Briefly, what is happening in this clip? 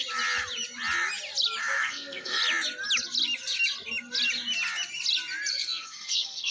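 A dense chorus of small birds chirping and twittering, many short high notes overlapping without a break.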